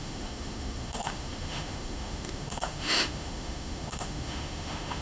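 Computer mouse clicking in a quiet room: a single click, then three quick pairs of clicks about a second and a half apart.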